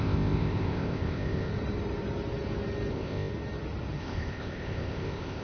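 A 10 kW air-source heat pump's outdoor unit running steadily in defrost mode with its fan stopped: the compressor's hum with a faint steady tone.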